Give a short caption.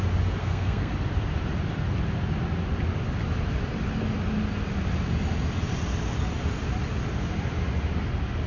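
Steady traffic noise from a busy city avenue: a continuous low rumble of passing motor vehicles, with no single event standing out.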